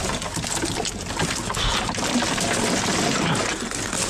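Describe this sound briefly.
Dry twigs and dead grass crackling, snapping and rustling as a large rusted steel car body section is dragged and heaved through the brush, with a continuous run of sharp cracks.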